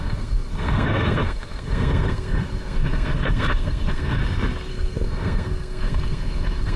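Uneven rustling and buffeting on a body-worn action camera's microphone as the angler's shirt sleeve sweeps past it during fly casting, with one sharp click about three and a half seconds in.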